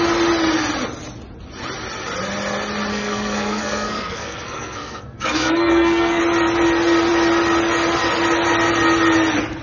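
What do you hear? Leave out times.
Electric drive motor and gearbox of a 1/14-scale remote-control 6x6 truck whining as it drives, the pitch stepping up and down with speed. It stops briefly several times and starts again.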